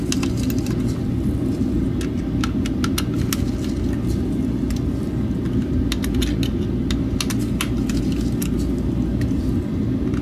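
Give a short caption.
Irregular small clicks and taps of a screwdriver and tweezers on the plastic shell and parts of an opened Logitech G Pro Wireless mouse, over a steady low background hum.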